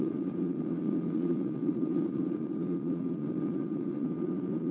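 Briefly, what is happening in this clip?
Jet airliner cabin noise on the descent for landing: the steady low rush of the engines and airflow, with a faint steady high whine above it.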